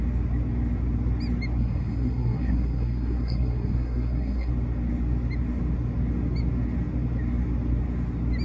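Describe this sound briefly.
A steady low mechanical hum runs throughout.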